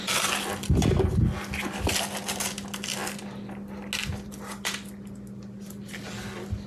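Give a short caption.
Loose small metal screws clinking and rattling in a plastic bin as a gloved hand sifts through them.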